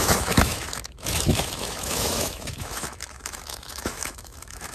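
Clear plastic garment bags crinkling and rustling as bagged shirts are handled and stacked, loudest in the first two and a half seconds, then softer.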